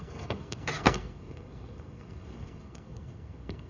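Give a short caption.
Small plywood model parts clicking and knocking against each other as they are handled and fitted together.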